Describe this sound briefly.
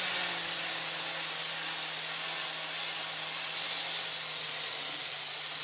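Angle grinder with a flap disc grinding a steel go-kart frame rail. It runs without a break: a steady motor whine under a loud grinding hiss, the whine's pitch dropping and rising slightly several times.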